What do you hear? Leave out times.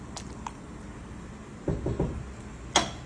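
A silicone spatula stirring rice cooking in broth in a frying pan.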